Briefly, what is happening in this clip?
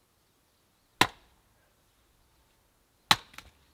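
Hand-forged train-rail axe chopping into a log round, about fourteen sharp chops.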